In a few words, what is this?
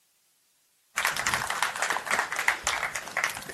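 applause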